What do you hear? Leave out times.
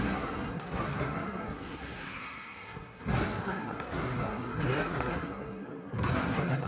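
Mascletà firecracker barrage.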